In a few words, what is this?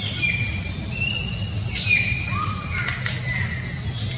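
insects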